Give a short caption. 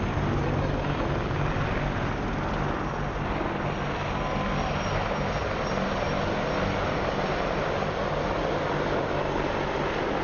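Boeing AH-64D Apache attack helicopters running, with twin turboshaft engines and rotors giving a loud, steady helicopter noise.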